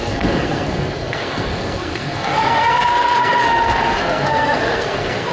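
Gymnastics hall background of distant voices and movement, with one sharp knock under half a second in. In the middle comes a long held high note lasting about two seconds, the loudest sound here.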